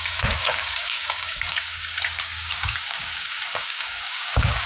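Small bangamary fish frying in hot oil in a pan: a steady sizzle with many crackling pops. Two dull knocks sound against it, about half a second in and near the end.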